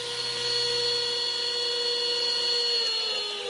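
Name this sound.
radial arm saw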